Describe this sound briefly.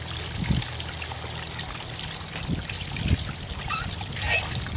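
Evinrude 25 two-stroke outboard running steadily at idle, with cooling water trickling and splashing throughout. It is running without a thermostat, so cooling water flows freely through the head. There are a few light knocks.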